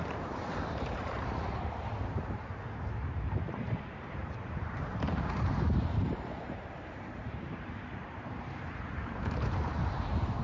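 Road traffic driving past, cars one after another, swelling loudest about halfway through and again near the end, with wind buffeting the microphone.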